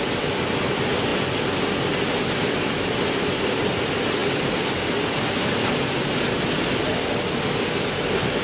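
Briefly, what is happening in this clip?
Heidelberg Speedmaster SM 102 two-unit sheetfed offset press running at steady speed.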